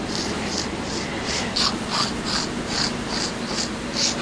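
A small hand blade cutting through a thick sheet of noodle dough in a spiral, making short scratchy strokes about two or three times a second.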